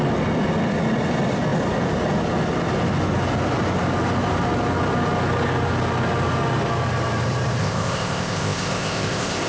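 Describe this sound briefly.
MBTA commuter rail train departing, coaches rolling past with the diesel locomotive pushing at the rear: a steady low engine and rail rumble that grows slowly louder as the locomotive comes by.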